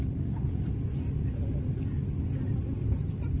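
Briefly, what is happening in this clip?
Steady low drone of a turboprop airliner's engines and propellers heard from inside the passenger cabin in cruise flight, unchanging throughout.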